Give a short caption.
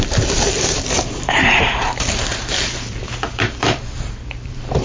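Thin plastic shrink wrap crinkling and crackling as it is peeled off a cardboard card box and crumpled by hand.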